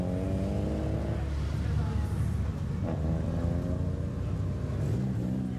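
Engine of a lowered Mitsubishi Lancer Evolution, a turbocharged inline-four, accelerating as the car drives past and away, its exhaust note rising in pitch over about the first second. Near the end a second car's engine comes in, running steadily as it approaches.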